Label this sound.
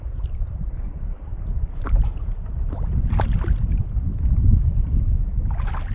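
fish splashing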